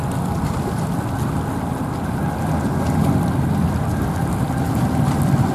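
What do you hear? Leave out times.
Jet airliner engines heard at a distance.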